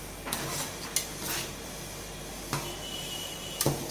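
Two metal spatulas scraping and tapping on a stainless steel ice-cream roll cold plate as they work the ice cream, with a few separate clinks. Near the end a fast run of chopping strikes begins, the spatula edges hitting the plate several times a second.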